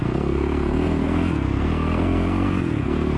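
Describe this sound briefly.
Dirt bike engine being ridden hard off-road, revving up and down continuously as the throttle is opened and closed.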